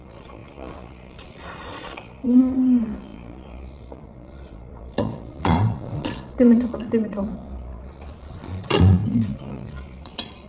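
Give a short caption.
A person eating noodles with a fork.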